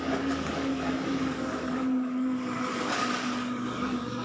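A motor running with a steady hum and one held tone, loudest in the middle and fading near the end.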